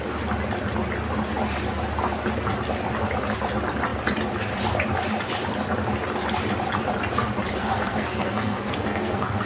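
Mutton intestine curry (kudal kulambu) simmering in a steel pan: a steady soft bubbling with many small pops, over a low hum.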